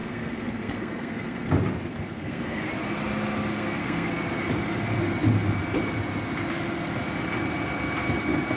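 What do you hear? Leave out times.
Renault refuse truck's diesel engine running steadily as it pulls up.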